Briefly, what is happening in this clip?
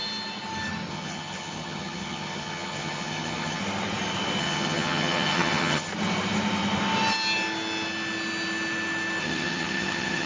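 Spindle moulder (wood shaper) running with a steady whine from its spinning cutter head.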